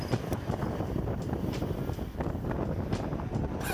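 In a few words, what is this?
motorcycle engine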